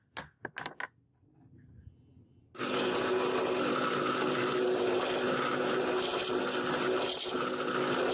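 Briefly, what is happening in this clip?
About nine sharp metal-on-metal taps on a steel punch held against a steel knife blank, marking hole positions.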